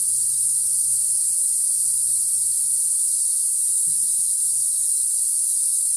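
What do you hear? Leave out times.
Steady high-pitched drone of a tropical rainforest insect chorus, unbroken throughout, with a faint low hum beneath it.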